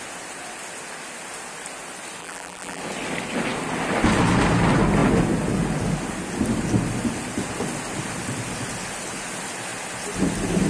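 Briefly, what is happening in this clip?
Heavy rain falling steadily on a wet paved street.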